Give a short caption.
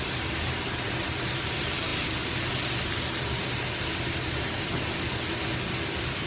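French beans, minced meat and carrot sizzling steadily in a hot frying pan as a wooden spatula stirs and tosses them, with oyster sauce just added.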